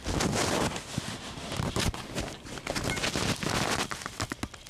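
Handling noise: rustling and many sharp irregular clicks as the camera is moved about over the iPad.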